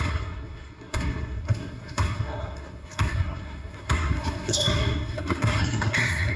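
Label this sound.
basketball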